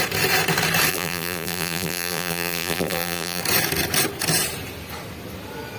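Metal spoon scraping soft, dry freezer frost: a quick run of crunchy scratches that stops about four and a half seconds in.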